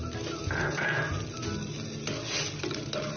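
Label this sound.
boiling water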